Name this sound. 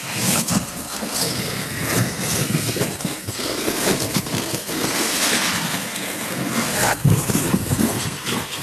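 phone case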